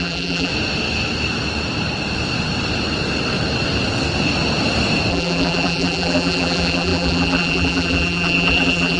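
McDonnell Douglas F-15 Eagle fighter jets taxiing on their twin turbofan engines: a steady high-pitched jet whine over a broad rush of engine noise. The whine rises in pitch near the end.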